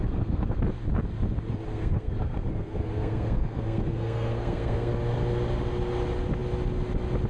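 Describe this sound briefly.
Wind buffeting a helmet-mounted microphone over the note of a Suzuki GSX-R 1000's inline-four engine at a moderate, steady road speed.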